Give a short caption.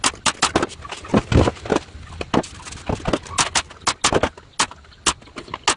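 Plywood drawer panels knocking and clattering against each other and a wooden workbench as they are stood up and fitted together into a box: two spells of sharp, irregular knocks and taps with a short lull between them.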